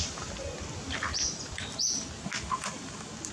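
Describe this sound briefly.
Birds chirping.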